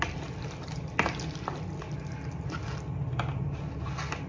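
A few light clicks and drips, the sharpest about a second in, over a steady low hum.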